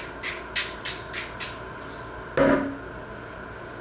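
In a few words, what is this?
pepper mill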